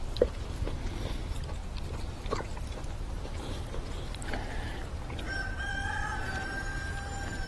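A rooster crowing once, starting about halfway through, ending in a long flat note held about two seconds, over a low steady rumble.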